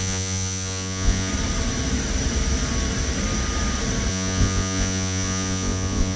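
Airliner cabin noise inside an Airbus A350-900 before departure: a steady low rumble and hum from the aircraft's air and electrical systems, with a thin high whine.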